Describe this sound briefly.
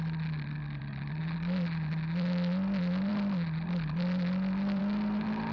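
The engine of a 300 cc off-road motorcycle running under way along a muddy dirt track. Its pitch rises and falls as the throttle opens and closes.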